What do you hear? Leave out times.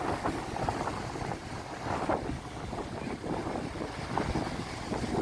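Wind buffeting the microphone in gusts over the continuous wash of breaking surf.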